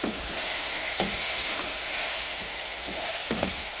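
Chopped carrots, green beans, onion and tomato sizzling as they are sautéed in oil in a stainless steel pot, stirred with a spoon. A few scrapes and knocks of the spoon against the pot, about a second in and twice near the end.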